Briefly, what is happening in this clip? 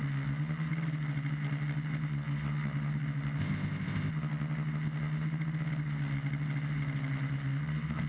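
A multirotor tricopter's three brushless motors and propellers humming steadily, heard from the onboard camera, with a rushing air noise and small pitch wobbles as the throttle is adjusted.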